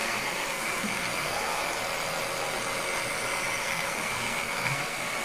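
Electric toothbrush running on its high setting while brushing teeth, a steady, even high buzz.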